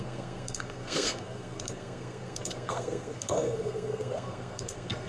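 Scattered computer mouse clicks as faces are selected, with a short louder breathy noise about half a second in and soft mouth noises from the narrator near the middle.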